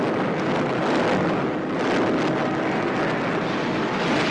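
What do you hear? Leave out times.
Loud, continuous roar of aircraft engines on a 1940s wartime film soundtrack, rising and falling slightly as planes pass.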